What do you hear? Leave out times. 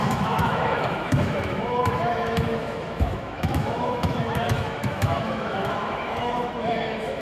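Volleyballs being struck with hands in passes and sets and bouncing on a hard sports-hall floor: many irregular, overlapping thuds and slaps throughout, with players' voices between them.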